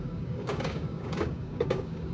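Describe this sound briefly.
Coin dial of a Bandai gashapon capsule-toy machine being cranked by hand.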